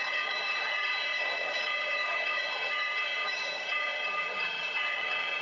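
O-gauge model train running on a three-rail layout: a steady, even rushing noise with several high tones held steady throughout.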